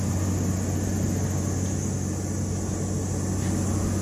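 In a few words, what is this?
hum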